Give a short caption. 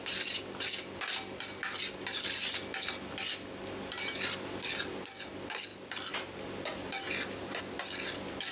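Spoon stirring a scallop tartare in a metal bowl.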